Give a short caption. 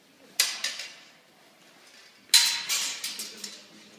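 Practice longswords clashing blade on blade in sparring: three sharp metallic clashes that ring briefly in a large hall.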